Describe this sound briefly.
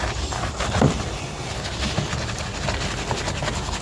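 Detail Factory ultra-soft detailing brush scrubbing foam on a plastic honeycomb bumper grille.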